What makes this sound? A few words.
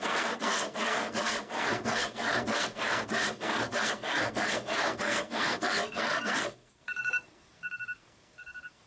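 hand saw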